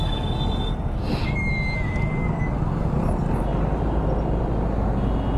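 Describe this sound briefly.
Busy road-junction traffic: a steady low rumble of motorbike, scooter and car engines close around the scooter.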